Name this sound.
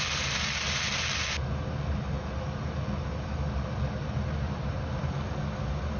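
frying food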